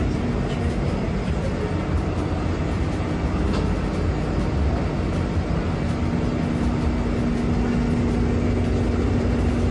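Shuttle bus under way, heard from inside the cabin: steady engine and road rumble with a constant hum.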